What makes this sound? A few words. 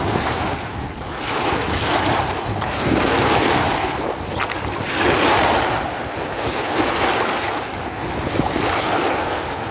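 lake waves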